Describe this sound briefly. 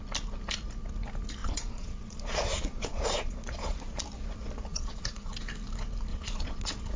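Close-miked mouth sounds of someone eating fish: chewing and wet lip smacks.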